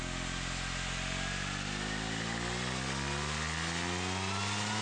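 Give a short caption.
Toyota GR Yaris's turbocharged 1.6-litre three-cylinder engine on its tuned map making a full-throttle pull on a chassis dyno.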